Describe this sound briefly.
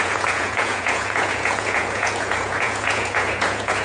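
A small group of people clapping their hands in applause, many quick claps overlapping without letting up.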